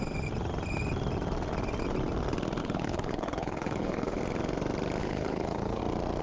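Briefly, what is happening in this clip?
Mini bike's small engine running at road speed, its pitch rising and falling as the throttle changes, with heavy wind rush on a chin-mounted helmet camera.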